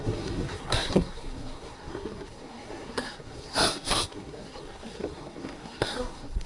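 Handling noise from a baitcasting rod and reel in a kayak: several sharp clicks and knocks, two of them close together near the middle, over light wind and water.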